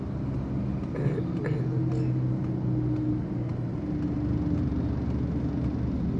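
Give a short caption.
Street traffic: motor vehicle engines running, a steady low rumble with engine tones that swell and fade as vehicles idle and pass.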